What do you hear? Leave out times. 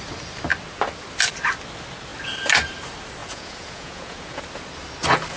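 Wänzl rifle's breech and lock being worked by hand: a series of sharp metallic clicks and snaps.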